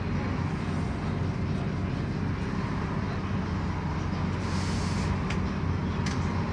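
Scania CN270UB city bus's diesel engine idling steadily while the bus stands, heard from inside the passenger cabin. A short hiss about four and a half seconds in.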